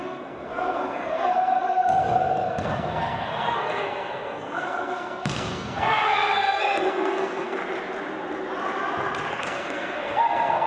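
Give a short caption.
Volleyball match play: the ball is struck and bounced on the court floor several times, sharp thuds ringing in a large hall, among players' shouts and calls.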